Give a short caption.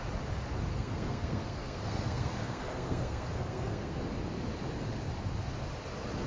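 Small waves breaking and washing in shallow surf right around the microphone.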